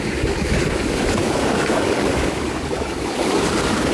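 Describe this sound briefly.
Wind rumbling on the microphone over choppy seawater lapping.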